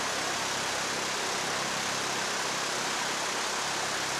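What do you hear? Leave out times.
Beechcraft Musketeer's four-cylinder piston engine running steadily with the cowling off and the propeller turning, just after starting. This is a test run to check the repaired vacuum pump drive coupling and the cleaned starter.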